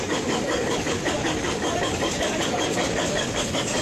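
Stick (arc) welding a copper strip onto a copper earth plate: the arc crackles and hisses, with a steady pulsing of about four to five beats a second.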